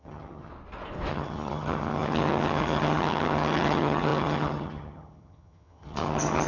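Large sliding barn door rolling open along its track in two pushes: a scraping rumble of about four seconds, a short pause, then a second push near the end.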